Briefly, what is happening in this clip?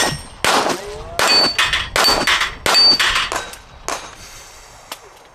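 A rapid string of gunshots, many answered by the ringing ping of steel target plates being hit. About a dozen shots come in quick groups.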